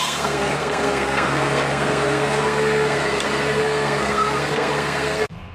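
Timber harvester processing a felled conifer stem: the machine's engine and hydraulics running steadily with a whine, over scattered knocks and cracks of wood from the head. It cuts off suddenly near the end.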